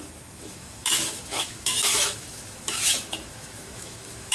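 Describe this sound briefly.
Metal spatula scraping and knocking against a wok while stirring a pumpkin and tripe curry, about six separate strokes.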